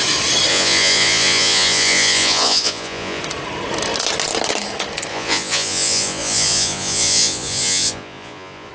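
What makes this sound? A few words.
car tyre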